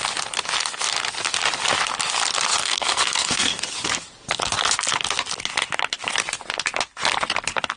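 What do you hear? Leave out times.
Thin clear plastic zip bag crinkling and crackling as fingers squeeze and knead a soft squishy toy inside it. The crinkling comes in dense runs with brief pauses.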